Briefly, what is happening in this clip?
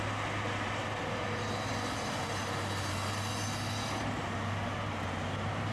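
Diesel engines of a Caterpillar tracked excavator digging and a Mercedes-Benz dump truck standing by, a steady low drone.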